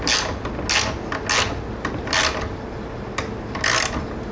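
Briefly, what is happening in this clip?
Ratchet socket wrench clicking in short bursts as bolts are tightened into a wooden chair frame.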